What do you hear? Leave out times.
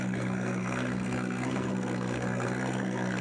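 1949 Massey-Harris 22 tractor's four-cylinder engine running at a steady speed as the tractor drives along, with no change in pitch or level.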